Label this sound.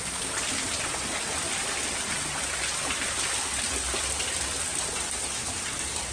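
falling water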